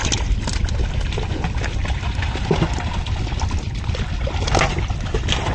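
Hands scrabbling through shallow muddy water and mud full of small fish: wet splashing and squelching, with a few sharper slaps, the loudest about two and a half and four and a half seconds in.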